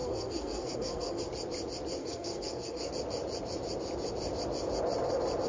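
Insects chirping in a fast, even pulse, high-pitched, with a faint low ambient murmur beneath.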